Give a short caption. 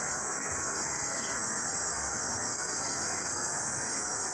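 Steady high-pitched chorus of insects chirring, with an even faint hiss beneath and a few faint short falling chirps.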